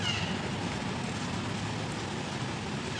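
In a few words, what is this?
monkey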